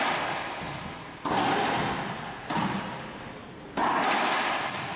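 Racquetball rally: three hard hits of the ball, about one every second and a quarter, each cracking off racquet or wall and ringing out with a long echo in the enclosed court.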